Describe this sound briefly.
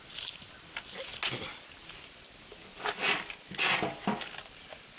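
Cordless drill battery pack being swapped and handled: scattered plastic clicks and clacks.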